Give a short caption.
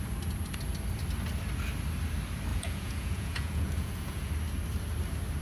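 Bicycle ride on a paved path: a steady low rumble of wind on the microphone and tyres rolling, with a few faint clicks and brief faint chirps.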